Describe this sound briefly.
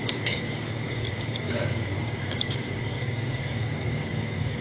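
A few light metallic clicks and taps as a power transistor and its mounting screw are handled against an aluminium heatsink with a screwdriver, over a steady low hum and a faint steady high tone.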